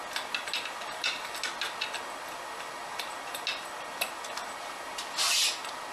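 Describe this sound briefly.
Light metallic clicks and clinks at an irregular pace as a bolt is worked out of a Jeep AX5 transmission case by hand, without the impact gun.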